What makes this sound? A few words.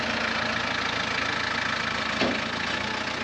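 tractor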